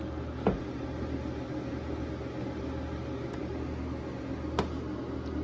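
Steady hum and fan noise from an inverter powering a heater of about 1400 watts under continuous load, with two sharp clicks, one under a second in and one near the end.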